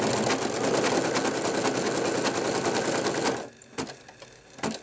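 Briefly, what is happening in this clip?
Brother NV2600 computerized embroidery machine stitching at speed.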